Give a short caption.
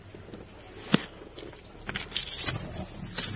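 Handling noise of a phone being moved around inside a car.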